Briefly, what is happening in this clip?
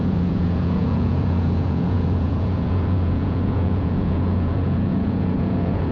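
Suzuki outboard motor running steadily at cruising speed as the boat planes, a constant low drone under the rush of the wake water.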